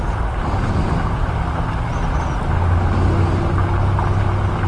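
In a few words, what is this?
vehicle engine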